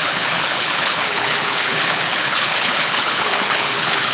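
Steady hiss of water, an even noise without distinct splashes or breaks.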